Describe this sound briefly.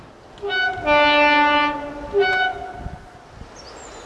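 A run of British diesel train horns.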